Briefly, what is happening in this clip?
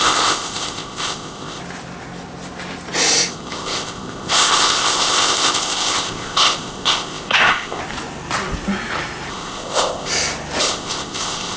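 Plastic bread bag crinkling in bursts as hamburger buns are pulled out of it.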